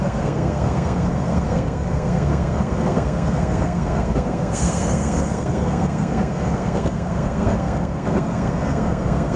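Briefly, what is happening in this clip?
AN8800 diesel railcar running at speed, heard inside the passenger cabin: a steady drone of the engine and the wheels on the rails.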